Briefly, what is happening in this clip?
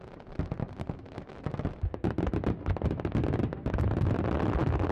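Fireworks exploding.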